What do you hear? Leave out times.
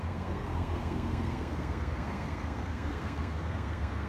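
Steady rumble of a jet airliner's engines moving along the runway, blended with street traffic noise.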